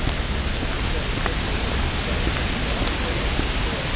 Plänterwald, Berlin, Nemčija - walking, wind
forest path, wind in high trees, leaves changing their colors, sounds of cement factory slowly appear
Sonopoetic paths Berlin
Berlin, Germany, 6 September 2015, 16:47